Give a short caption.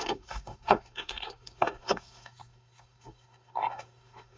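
Pages of a paperback book being turned and pressed flat.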